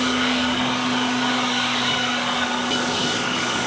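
Handheld electric leaf blower running steadily at full speed, blowing air across a sanded wooden cabinet door: a constant rush of air with a steady hum and a high whine.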